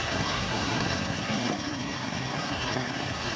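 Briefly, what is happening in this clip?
Boat engine idling steadily.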